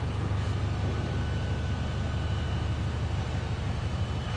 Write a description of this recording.
Sound rich lift in Bilbao industrial quarters. Recorded with Zoom H6 XY stereo mic.